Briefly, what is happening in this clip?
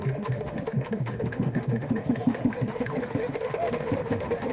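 Fast, unbroken percussion accompanying a traditional Tolai dance, with a steady drone of many voices beneath it.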